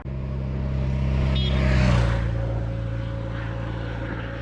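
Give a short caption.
Motorcycle engines running at the roadside.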